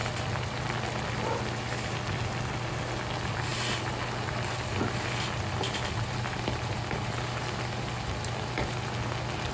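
Shrimp frying in garlic-butter sauce in a pan: a steady sizzle with scattered small pops and crackles.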